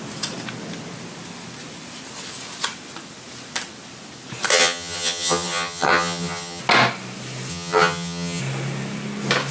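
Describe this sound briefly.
Tarot cards being handled over a wooden table: the deck is shuffled and cut, and cards are snapped out and laid down, giving irregular sharp taps and slaps.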